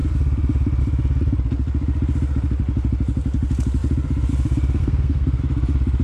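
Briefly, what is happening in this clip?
Dirt bike engine running steadily while ridden, a low, ragged engine note.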